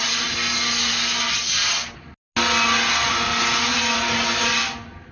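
Electric deck scaling machine running over a steel ship's deck: loud noise with a steady hum through it. It cuts out about two seconds in, starts again half a second later, and drops away near the end.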